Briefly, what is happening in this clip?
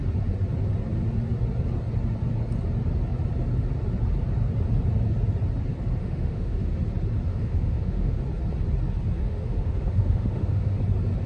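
Road noise inside a moving car's cabin: a steady low rumble of tyres and engine at cruising speed.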